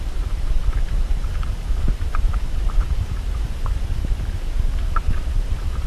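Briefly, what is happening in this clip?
Wind buffeting a GoPro Hero3 Black's microphone, a gusty low rumble that swells and dips, with a few faint scattered ticks.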